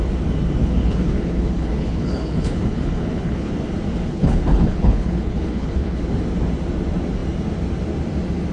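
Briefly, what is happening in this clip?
Pittsburgh Red Line light-rail car running along the track, heard from inside the car as a steady low rumble.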